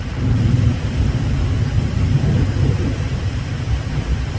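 Thunder rumbling low, growing louder about half a second in and carrying on, over the steady hiss of heavy rain.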